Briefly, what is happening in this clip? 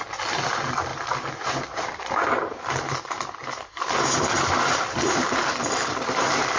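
Small plastic Lego pieces clinking and rattling as they are handled and sorted through.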